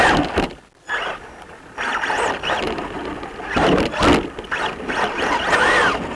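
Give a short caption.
Radio-controlled off-road car's motor and drivetrain heard from on board: a whine that rises and falls with the throttle, over rattling and knocks as the car runs over the bumpy dirt track.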